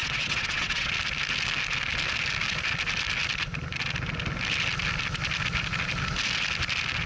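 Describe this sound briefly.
Cruiser motorcycle riding steadily.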